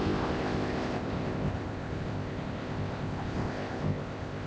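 Steady rush of wind and sea wash on open ocean, with wind buffeting the microphone.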